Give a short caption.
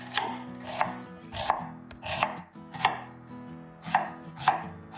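Knife chopping vegetables on a cutting board.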